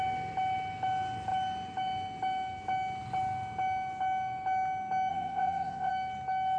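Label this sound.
crossing bell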